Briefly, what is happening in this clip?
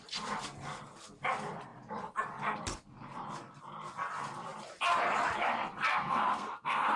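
Several young puppies growling and yipping in rough play, mouthing at a person's hand.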